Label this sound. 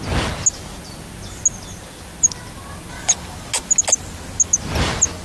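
nestling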